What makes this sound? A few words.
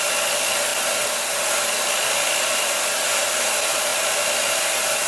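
lathe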